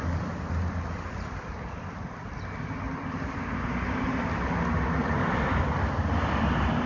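Low outdoor rumble of road traffic and wind on the microphone; a vehicle's steady hum comes up about two and a half seconds in and fades near the end. No sparrow chirps stand out.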